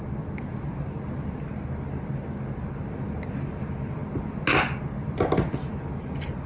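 A sharp click about four and a half seconds in, then a few lighter clicks, as metal tweezers and a rhinestone chain are handled and set down. A low steady hum runs underneath.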